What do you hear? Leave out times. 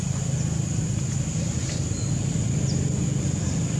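A steady low motor hum.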